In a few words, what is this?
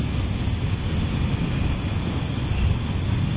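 cricket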